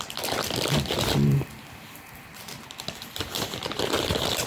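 Rustling and crinkling crackle close to the microphone, in two spells with a quiet gap of about two seconds between them, and a brief murmur of voice about one and a half seconds in.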